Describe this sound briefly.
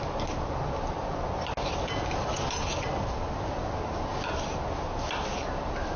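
Kitchen knife slicing raw tilapia fillets on a cutting board: faint, scattered taps as the blade meets the board.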